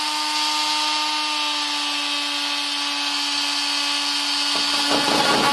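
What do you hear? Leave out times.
A corded reciprocating cutting tool runs with a steady whine as it cuts through a fiberglass hood. The pitch slowly sags as the blade bites.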